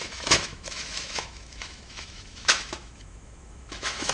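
A hand rummaging through plastic-bagged items in a cardboard box: short crinkling and rustling, with a sharp crackle about two and a half seconds in and a busier patch of rustling near the end.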